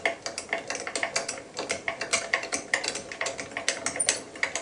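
Small, irregular clicks and ticks, several a second, from a milling machine's table being moved by hand while a dial test indicator is run across the workpiece to check that it sits level.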